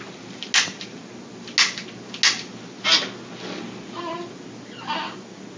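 Sharp, loud clicks: three in the first two and a half seconds, then a fourth near the end, with soft rustling between them.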